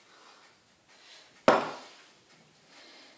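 Soft kitchen handling as flour is tipped from a glass into a mixing bowl of batter, with one sharp knock of kitchenware against the bowl a little under one and a half seconds in.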